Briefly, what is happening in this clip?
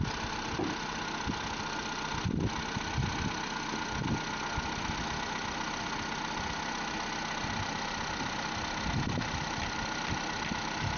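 Honda Civic's 1.8-litre R18A2 i-VTEC four-cylinder petrol engine idling steadily, with a few dull thumps.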